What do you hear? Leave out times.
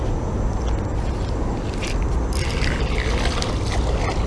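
A steady low rumble.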